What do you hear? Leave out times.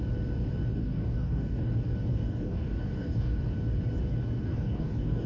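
Airliner engines and airflow heard from inside the passenger cabin on the landing approach: a loud, steady low roar with a faint constant whine running above it.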